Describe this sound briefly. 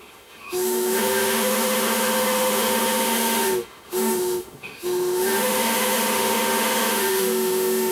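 A steam locomotive's whistle, heard from inside the cab, sounds a chord of several notes in four blasts: long, long, short, long. This is the grade-crossing signal, and the last blast is the longest. Before and after it comes the steam hiss and running noise of the moving locomotive.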